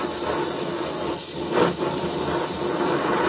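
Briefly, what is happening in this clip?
Gas welding torch (Donmet 132A micro) flame hissing steadily while welding a steel pipe joint.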